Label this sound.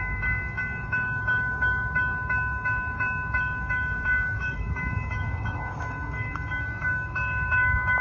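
crossing bell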